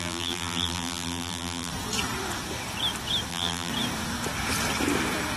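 A small bird calls faintly over quiet open-air hiss: two short high chirps, then about two seconds later a quick run of four more. There is a single light click between them.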